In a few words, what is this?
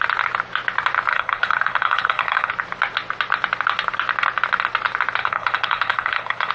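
mechanical keyboard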